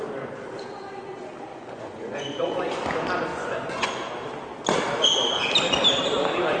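Badminton rally: rackets strike the shuttlecock with a few sharp smacks, the loudest a little past the middle. A burst of shoe squeaks on the court mat follows right after it.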